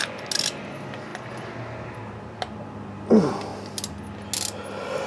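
Irregular small metal clicks and clinks of a hand tool fitted and worked on the clutch end of a nitro RC engine. About three seconds in there is a short whirr that falls in pitch.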